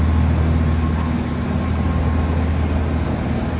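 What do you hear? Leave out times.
Boat engine running steadily under way, with water rushing past the hull.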